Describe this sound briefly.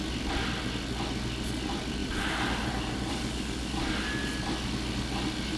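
Sci-fi space station repair bay ambience heard from close by: a steady low machine hum under constant mechanical noise.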